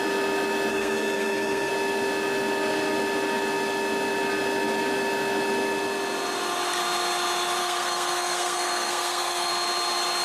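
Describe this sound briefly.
CNC router spindle running steadily with its dust extraction as it mills a mahogany strip.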